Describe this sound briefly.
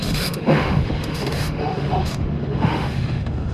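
A Penn Fierce II 3000 spinning reel being cranked to bring in a hooked fish, its gears turning with scattered clicks, over steady wind rumble on the microphone.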